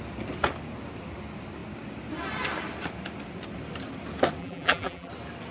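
Handling noise from a toy car's cardboard box and plastic packaging as the remote control is taken out: a sharp click about half a second in, a brief rustle around the middle, and two more knocks near the end.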